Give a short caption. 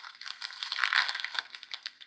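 Foil wrapper of a trading card pack crinkling and crackling irregularly as it is worked open by hand.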